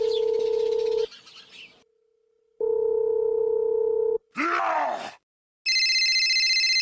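Telephone ringback tone: two long steady beeps about a second and a half each, with a pause between. Then a short squeaky glide, and near the end a telephone starts ringing.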